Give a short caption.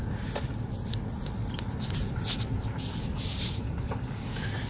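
A vehicle driving slowly on a rough dirt road, heard from inside the cabin: a steady low rumble of engine and tyres.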